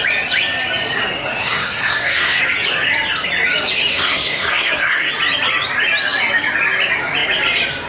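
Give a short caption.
Several caged white-rumped shamas (murai batu) singing at once, a dense unbroken chorus of rapid, varied whistled notes and trills.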